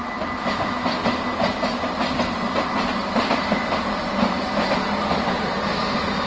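A DB Schenker diesel shunter and electric locomotive rolling slowly through a rail yard, their wheels clicking irregularly, several times a second, over rail joints and points. The running noise grows louder about half a second in.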